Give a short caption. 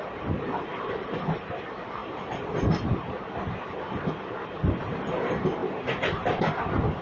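Moving Indian Railways express train heard from an open coach door: a steady rumble of the coaches with the wheels clicking irregularly over rail joints.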